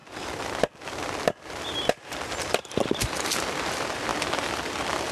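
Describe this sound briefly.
Axe splitting a log section radially on a chopping block.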